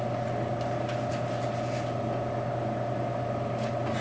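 Steady background machine hum holding two constant tones, one low and one mid-pitched, with faint paper rustling near the end as a sheet is handled.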